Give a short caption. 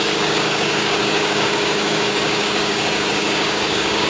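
Log band sawmill running steadily as its blade saws through a log.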